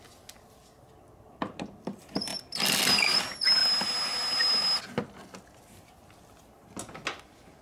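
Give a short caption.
Clicks, knocks and rattles of hands working the plastic air-filter housing, the mass air flow sensor connector and the intake hose loose.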